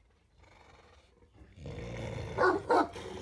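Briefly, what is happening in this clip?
Large shepherd dog growling and barking.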